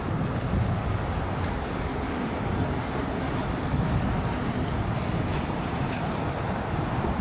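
Steady outdoor city noise: the low rumble of traffic on an elevated expressway, with wind buffeting the microphone.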